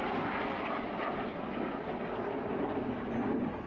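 Jet engines of a formation of Red Arrows BAE Hawk jets flying past: loud, steady jet noise.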